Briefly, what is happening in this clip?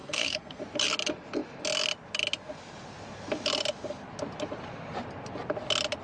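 Hand ratchet clicking in repeated strokes as the brake caliper bolts are run down.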